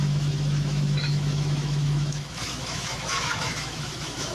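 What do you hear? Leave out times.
Small fishing trawler's engine running with a loud, steady hum.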